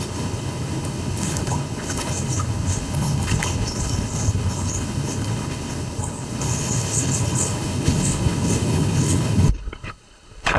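Pond-side outdoor ambience: a steady low rumble with insects chirping in short, repeated high calls. Near the end the ambience cuts off, and two sharp, loud knocks follow close together.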